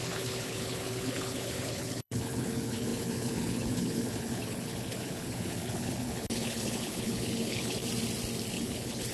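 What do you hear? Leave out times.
Steaks sizzling in an oiled grill pan.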